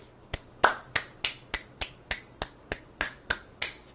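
Finger snapping: about a dozen crisp snaps in an even rhythm of roughly three a second, starting about half a second in, the second one the loudest.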